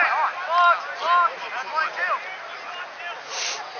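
Several voices shouting and calling out at once, loudest in the first half second, then scattered shorter calls.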